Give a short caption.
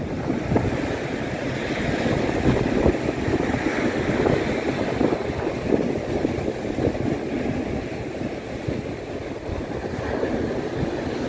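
Sea surf washing up and running back on a sandy beach, with wind buffeting the microphone in an uneven low rumble.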